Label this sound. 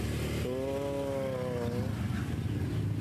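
motor scooter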